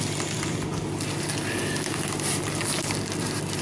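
Bamboo sushi rolling mat pressed and rolled by hand around a sushi roll, its slats giving faint clicks and rustles, over a steady low hum.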